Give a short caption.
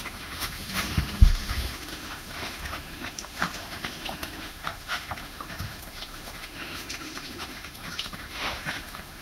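Several puppies eating dry kibble from stainless steel bowls: a faint, irregular run of crunching and clicks from teeth and kibble against the metal bowls.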